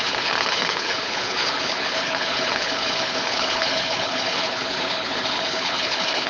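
Fiber laser marking machine running while it engraves aluminium: a steady hiss with one constant mid-pitched tone running through it.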